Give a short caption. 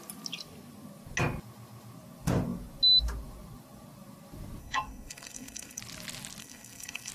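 Empty lipstick cases being washed: hard cases clicking and knocking against a tray, with splashes of water.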